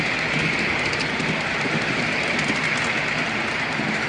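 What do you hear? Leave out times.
5-inch gauge miniature train with a model Class 37 locomotive running along the track, heard from the riding car: steady, even running noise of wheels on rail with a hiss.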